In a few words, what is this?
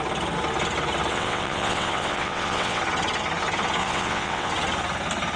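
tractor engine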